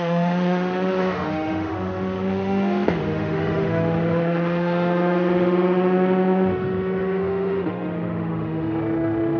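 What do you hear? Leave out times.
Race car engines at full throttle on track, starting with a time-attack Mitsubishi Lancer Evolution.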